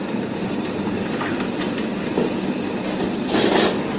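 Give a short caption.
Ragdoll kittens scuffling on cardboard scratchers and a tile floor: a few short rustles.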